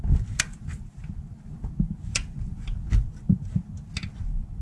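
Scattered sharp metallic clicks and light handling of a tool at a hydraulic timing-belt tensioner as its set pin is pulled out, releasing the tensioner to push its pulley against the belt.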